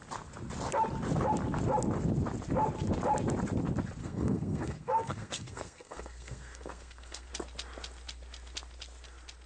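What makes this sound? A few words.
dog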